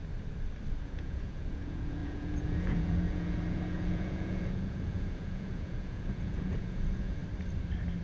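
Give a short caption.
Renault Mégane RS 275's turbocharged 2.0-litre four-cylinder heard from inside the cabin on track, its note holding, dropping away and picking up again over steady road and tyre rumble.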